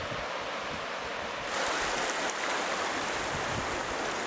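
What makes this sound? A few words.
river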